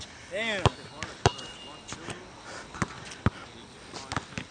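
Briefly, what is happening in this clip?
Basketball dribbled repeatedly on a hard court.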